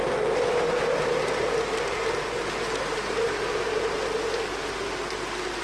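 Steady rushing outdoor background noise with a faint wavering hum, easing slightly near the end.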